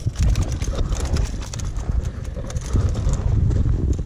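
Irregular soft thumps and knocks with rustling, from a just-landed speckled trout flopping on a muddy, grassy sand bank.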